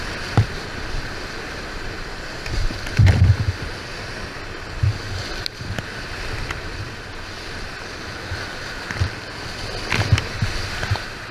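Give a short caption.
Whitewater rapids rushing and splashing around a kayak, heard close up. Several sharp knocks and thumps break through the rush.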